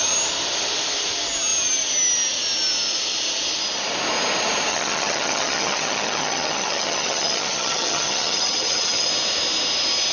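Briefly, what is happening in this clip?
Homebuilt GR-7 experimental turbojet engine running loudly with a steady rush and a high turbine whine.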